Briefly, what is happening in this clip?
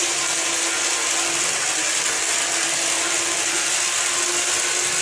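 KATO N-gauge model of the E257 series 5500 running on layout track: a steady whirring and rattling of the small motor, gears and wheels on the rails, with a faint hum that wavers slightly as it runs.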